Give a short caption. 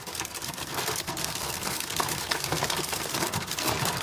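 Hail and heavy rain pelting the car's roof and glass, heard from inside the cabin as a dense, steady clatter of countless small hits.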